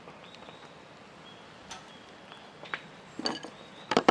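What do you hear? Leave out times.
Small birds singing, repeated short high notes, over a steady outdoor background.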